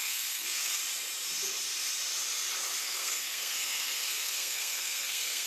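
Air plasma cutter arc striking just after the start and cutting through steel: a loud, steady hiss from the torch that runs on without a break.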